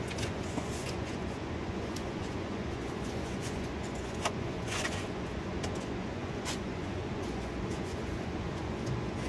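Green bamboo poles knocking and scraping as they are shifted and laid side by side on sand against rock: scattered short sharp clicks and a brief rustle about five seconds in, over a steady rushing background.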